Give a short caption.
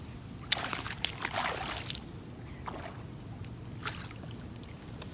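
A small hooked bass splashing at the water's surface beside a kayak as it is reeled in.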